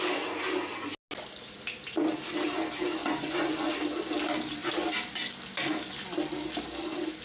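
Chopped garlic sizzling in oil in a metal pot, stirred with a wooden spoon that scrapes and knocks against the pot again and again. The sound cuts out briefly about a second in.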